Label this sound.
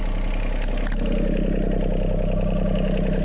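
diesel engine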